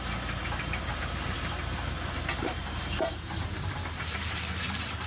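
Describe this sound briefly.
Crawler excavator's diesel engine running steadily.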